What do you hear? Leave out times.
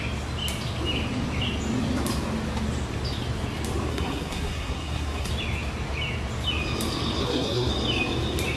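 Outdoor ambience of small birds chirping again and again over a steady low hum.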